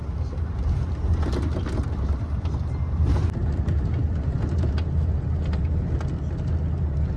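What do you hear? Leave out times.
Steady low rumble of a moving bus, road and engine noise heard from on board, with a few scattered clicks.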